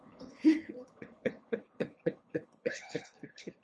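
A woman laughing: a short burst under a second in, then a long run of quick pitched 'ha' pulses, about four a second.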